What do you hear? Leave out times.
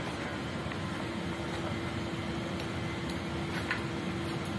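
Steady, loud machinery rush filling an aircraft cargo hold, with a few light metallic clicks from chain tie-down binders being worked on the floor.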